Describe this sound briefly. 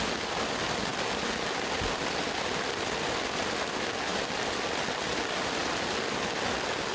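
Heavy rain pouring down steadily, a dense, unbroken hiss of drops.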